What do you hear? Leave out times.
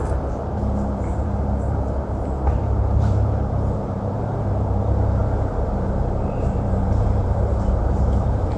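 Steady low outdoor rumble with a faint low hum.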